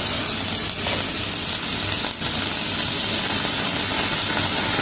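Crackling, sizzling stick-welding arc from an EDON MMA-250S inverter welder burning a thick 8-gauge electrode, steady throughout with a brief dip about two seconds in.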